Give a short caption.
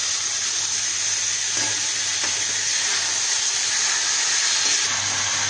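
Chopped taro stolons and prawns sizzling in hot oil and spices in a wok: a steady frying hiss. A few light knocks come from the slotted spoon as the pieces are stirred.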